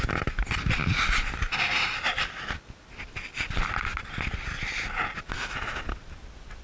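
Camera handling noise: irregular rustling and rubbing against a nylon windbreaker, with low thumps and one sharp knock about five seconds in.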